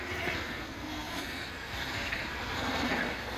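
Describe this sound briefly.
Electric locomotive and a long train of passenger coaches passing at speed.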